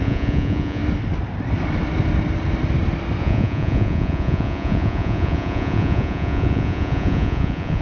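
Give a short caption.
Royal Enfield Interceptor 650's parallel-twin engine on its stock exhaust, heard from the saddle.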